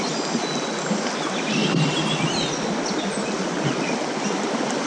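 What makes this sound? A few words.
stream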